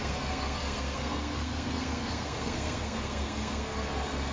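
Diesel engine of a Liebherr all-terrain mobile crane running steadily as the crane drives slowly past, a deep even rumble.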